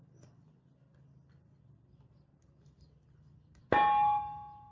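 A single loud metallic clang about four seconds in, ringing on with several clear tones and dying away over about a second, after a few faint ticks.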